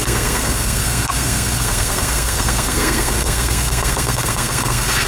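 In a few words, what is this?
camera noise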